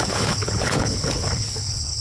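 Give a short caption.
Irregular snaps, crackles and rustles of someone moving through forest undergrowth, over a steady high-pitched drone of insects.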